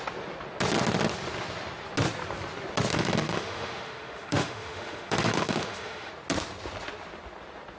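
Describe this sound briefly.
Daytime fireworks display.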